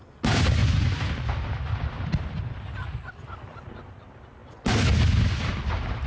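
Two aerial firework shells bursting with loud bangs about four seconds apart, each trailing off in a long rolling echo. A single sharp crack comes between them, about two seconds in.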